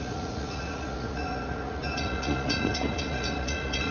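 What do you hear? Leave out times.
An approaching locomotive sounds a chime warning chord for a grade crossing.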